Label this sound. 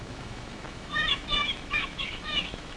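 animal calls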